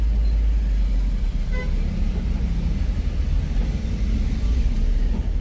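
Steady low engine rumble heard from inside a car's cabin as it creeps forward at low speed.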